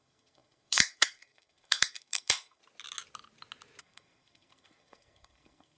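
Paintbrush working on a canvas panel: a handful of sharp taps and clicks about a second in and again around two seconds in, then a short scratchy brush scrub and a few faint ticks over quiet room tone.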